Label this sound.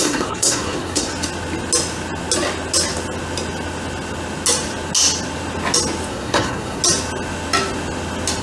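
mixing bowl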